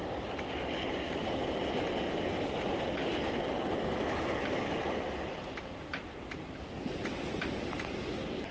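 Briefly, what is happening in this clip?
Ocean surf breaking and washing up the beach, with wind buffeting the microphone.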